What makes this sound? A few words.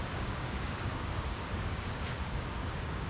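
river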